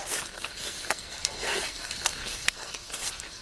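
A person chewing food close to the microphone, with scattered sharp clicks and pops from a small wood fire.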